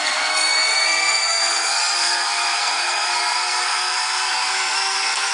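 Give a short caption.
Combination planer-thicknesser running while a walnut board is fed across its jointer bed: a steady machine whine with hiss.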